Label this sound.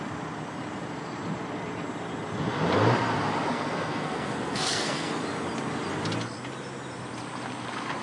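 car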